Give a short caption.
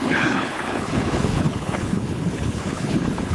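Wind rushing over the microphone during a fast downhill ski run, with the hiss of edges scraping through groomed snow.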